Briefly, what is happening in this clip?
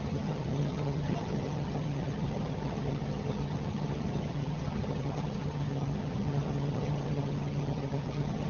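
John Deere combine running steadily while harvesting standing corn, heard from inside the cab: an unbroken low, dense noise of engine and threshing machinery.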